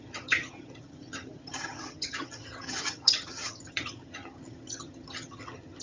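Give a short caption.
Close-up eating sounds: wet chewing, lip smacks and small mouth clicks of someone eating rice mixed with curry by hand, with soft squishes of fingers mashing rice on a steel plate. A faint steady low hum runs underneath.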